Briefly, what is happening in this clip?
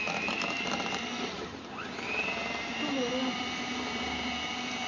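Electric hand mixer running with its beaters in cake batter.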